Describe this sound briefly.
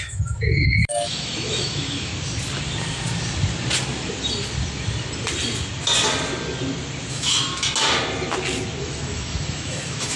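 Low outdoor background with occasional short bird calls and a few light clinks.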